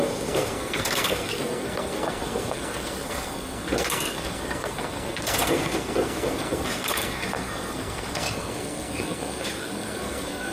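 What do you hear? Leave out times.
Egg-packing conveyor running steadily with a faint high whine, and eggs clicking and clattering against the rollers and trays.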